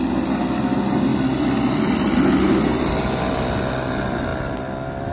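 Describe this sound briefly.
Small engine of a child's go-kart running, its pitch rising and falling as the kart speeds up and slows around the lot.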